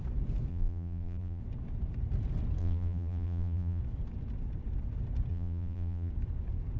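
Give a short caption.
Steady low rumble of a bus running along a winding hill road, heard from inside the cabin.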